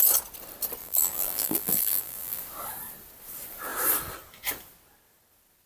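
Rubbish being rummaged through by gloved hands in a dumpster. Plastic bottles and bags shift, and small hard items clink and rattle a few times in the first two seconds. Softer rustles follow, then a second of complete silence near the end.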